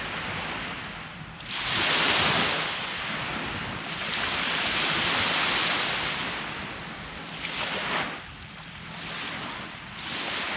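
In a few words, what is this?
sea waves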